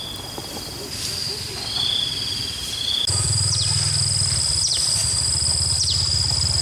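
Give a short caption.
Outdoor country ambience: a steady high insect drone with short bird chirps.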